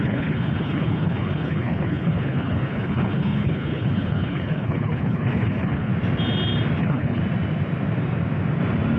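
Steady road traffic noise from vehicles passing on the road, with a brief high tone about six and a half seconds in and an engine rising in pitch near the end.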